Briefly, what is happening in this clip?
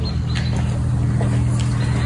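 Pet stroller's wheels rolling along an asphalt road, a steady low rumble, with scattered light clicks from the wheels and footsteps.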